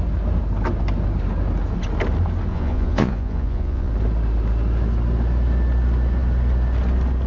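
A vehicle driving up a rough dirt trail: a loud, steady low rumble of engine and road, with a few sharp knocks in the first few seconds as it jolts over the rocky track.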